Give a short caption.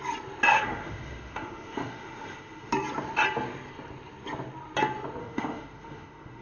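A steel spoon stirring and scraping inside a metal cooking pot, with about a dozen irregular clinks that ring briefly against the pot wall, while eggs are mixed into cooked potato and cabbage. A faint sizzle sits underneath.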